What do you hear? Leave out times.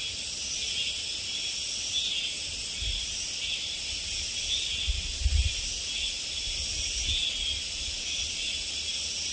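Steady, high-pitched chorus of summer insects chirring.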